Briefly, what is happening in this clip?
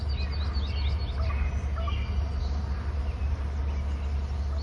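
Small birds calling outdoors: many short high chirps and quick trills, some in rapid runs, over a steady low background rumble.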